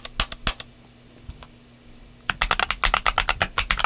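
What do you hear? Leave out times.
Fast, continuous typing on a Redragon K617 keyboard with lubed Ajazz Douyu switches and Cherry-profile ABS keycaps.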